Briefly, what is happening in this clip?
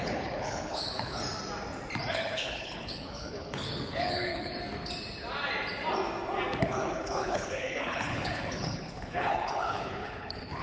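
Basketball game in a gymnasium: the ball bouncing on the hardwood floor under players' shouts and chatter, all echoing in the hall.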